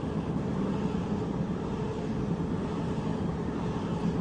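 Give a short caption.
Sydney Trains Waratah double-deck electric train passing through the station without stopping: a steady rumble of wheels on rails, with a faint hum underneath.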